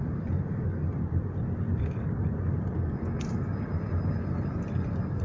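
Car cabin noise while driving slowly: a steady low rumble of engine and tyres on the road.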